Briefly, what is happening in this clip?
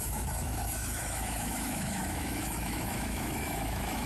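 Eurocopter EC135 air-ambulance helicopter running at a steady, loud level with its rotors turning on the ground.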